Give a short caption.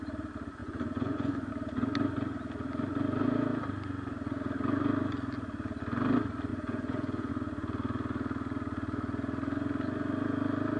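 Kawasaki Brute Force 300 ATV's single-cylinder four-stroke engine running while being ridden. The revs rise and fall with the throttle several times.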